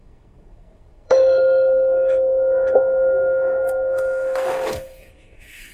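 Phone timer alarm playing a singing-bowl-like chime: one clear ringing tone begins about a second in, is struck again softly about two and a half seconds in, and rings steadily until it cuts off about four and a half seconds in. It signals the end of the timed pose.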